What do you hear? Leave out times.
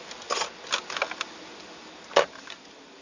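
Scattered light metallic clinks and clicks of hand tools and a printed circuit board being handled on a workbench.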